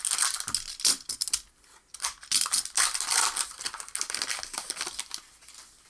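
Trading cards and their packaging handled close to the microphone: bursts of rustling and sharp clicks, dying down about five and a half seconds in.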